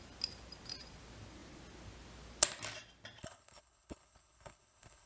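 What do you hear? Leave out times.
Small metal fly-tying tools clicking and clinking while a hackle is wound at the vise.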